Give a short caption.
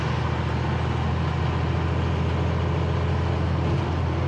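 Semi truck's diesel engine, heard from inside the cab, pulling away from a stop with no trailer behind it.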